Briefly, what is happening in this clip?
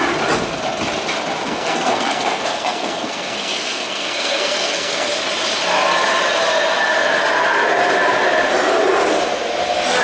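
Matterhorn Bobsleds roller coaster car running along its steel track: a continuous rushing clatter of wheels on rail.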